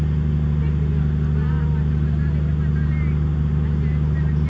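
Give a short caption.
Steady low-pitched mechanical hum of several even tones that does not change, with faint distant voices now and then.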